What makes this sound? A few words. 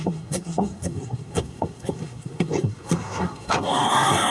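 hand plane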